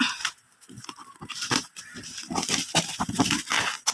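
Scissors cutting into a plastic courier bag, the plastic crinkling and rustling in irregular crackles that start about a second in.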